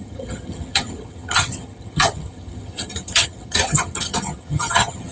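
Scattered light clicks and taps as hands handle circuit boards and cable connectors inside a flat-screen TV's opened metal chassis, irregular and a second or so apart, with a low hum starting near the end.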